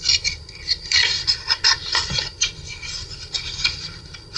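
Paper pages of a handmade junk journal rustling and crinkling as hands lift and turn them, coming in irregular bursts with a few sharp clicks.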